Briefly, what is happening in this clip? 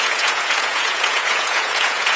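A large studio audience applauding steadily, many hands clapping at once.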